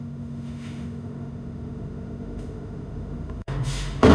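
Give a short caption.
A large black plastic bucket set down on a stone bathroom counter.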